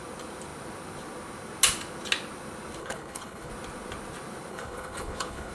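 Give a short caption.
Scattered clicks and knocks of hard plastic RC truck chassis parts being handled and set down on a bench.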